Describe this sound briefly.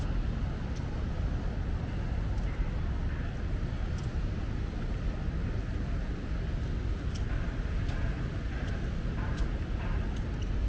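City street ambience: a steady rumble of road traffic.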